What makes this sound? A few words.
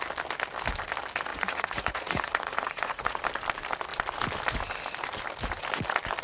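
applause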